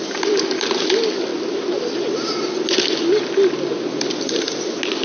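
Baseballs smacking into leather gloves as pitchers play catch: a string of sharp pops at uneven intervals, the loudest about half a second in and about two and a half seconds in.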